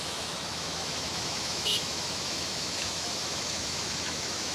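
Steady rushing of fast-flowing muddy floodwater surging past a bridge. A brief sharp click sounds about two seconds in.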